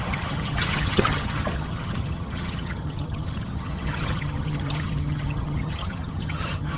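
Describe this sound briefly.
Outdoor waterside ambience: a steady low rumble of wind and water.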